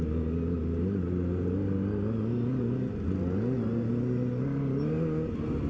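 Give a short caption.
Kawasaki ZX-6R 636's inline-four engine and exhaust heard from the rider's seat at low road speed. The revs climb and fall with the throttle.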